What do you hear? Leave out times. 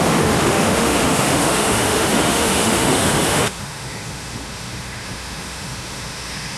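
F/A-18 Super Hornet jet engines running loud, a dense rush with thin high turbine whines that slide slowly in pitch.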